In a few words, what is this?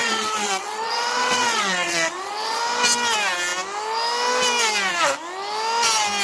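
hand saw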